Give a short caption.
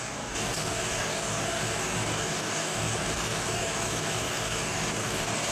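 Engine of site machinery running steadily.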